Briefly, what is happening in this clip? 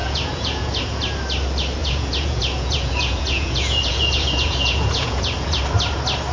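Forest ambience.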